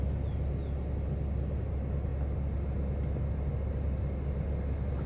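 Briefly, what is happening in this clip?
Standing stainless-steel passenger train with a steady low hum, and a long hiss of compressed air being let out of the brake system.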